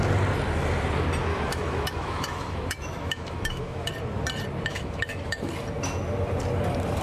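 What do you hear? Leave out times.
A metal spoon clinking and scraping against a ceramic plate.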